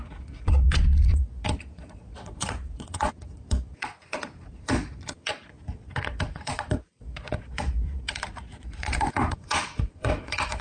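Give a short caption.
Plastic LEGO bricks clicking and snapping as pieces are pressed onto a vehicle chassis by hand: quick irregular clicks in flurries, with short pauses between.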